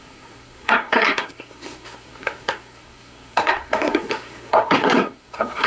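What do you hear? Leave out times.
Crumpled newspaper packing paper crinkling and rustling in irregular bursts as items are unwrapped and handled, with occasional light clicks and knocks of a lidded lunchbox and a small wooden box being handled.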